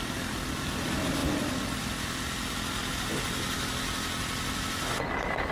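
City traffic soundscape: a steady rumble of road vehicles and their engines. About four and a half seconds in it thins out and a few sharp clicks come in.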